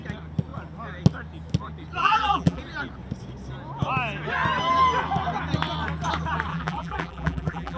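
Footballs being kicked in a quick passing drill: a run of sharp thuds at irregular intervals, with players shouting over them.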